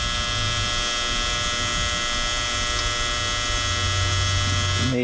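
Steady electrical mains hum with a buzzy edge, unchanging throughout.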